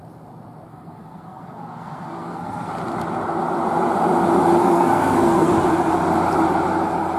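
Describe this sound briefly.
Fire department battalion chief pickup truck driving past.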